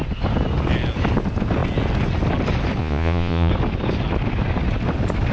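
Wind buffeting a GoPro camera's microphone: a steady, fluttering low noise.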